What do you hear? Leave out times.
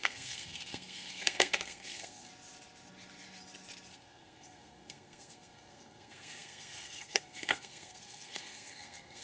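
Cardboard product box and paper packaging being handled and opened: rustling and scraping with frequent sharp taps and clicks.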